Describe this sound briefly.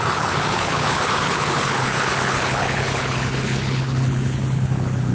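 Engines of Toyota off-road SUVs driving through deep mud, mostly at a steady, low engine speed.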